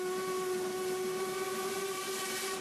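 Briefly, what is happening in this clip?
BR Standard Class 4 4-6-0 steam locomotive running, heard from the footplate.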